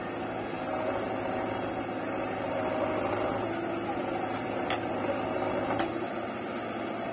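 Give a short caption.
Diesel engines of a JCB 3DX backhoe loader and a farm tractor running steadily as the backhoe loads earth into the trolley.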